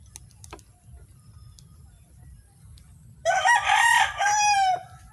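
A rooster crows once, starting about three seconds in and lasting about a second and a half, its call ending on a falling note.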